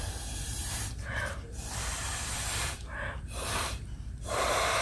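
A person blowing through a drinking straw onto wet epoxy resin to push it into wave shapes: a series of breathy puffs with short pauses between them, the last puff the loudest, near the end.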